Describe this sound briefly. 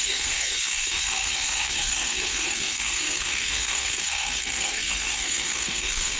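Mountain bike rear freehub (Gulo hub) buzzing with a fast, even ratchet of pawl clicks as the wheel coasts in a bike stand, slowly fading as the wheel spins down.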